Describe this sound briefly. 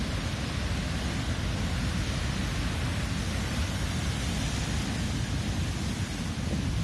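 Rough ocean surf breaking and churning against a rocky shore, a steady dense rush, with wind buffeting the microphone as a heavy low rumble.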